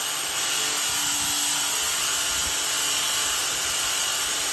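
Cordless battery-powered pressure washer spraying a water jet against a surface, its pump motor giving a steady hum under the hiss of the spray. It is running on its low setting, which makes the spray weak.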